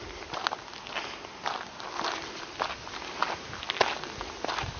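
Footsteps on gravelly dirt, uneven steps about two a second, with a few low thumps near the end.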